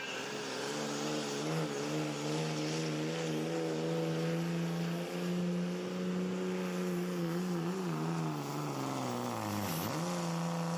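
Diesel engine of a Dodge Ram pickup at full throttle hauling a pulling sled, running at steady high revs with a slightly wavering note. About eight seconds in the revs fall away, then hold steady briefly before a sudden cut.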